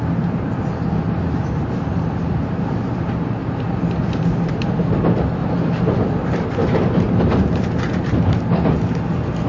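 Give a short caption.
Interior running noise of an N700 series Shinkansen motor car: a steady rumble of wheels on rail and air rushing past, with a low hum.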